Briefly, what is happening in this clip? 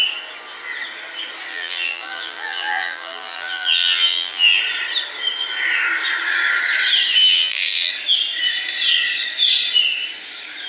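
Birds chirping: a dense, continuous run of short high calls.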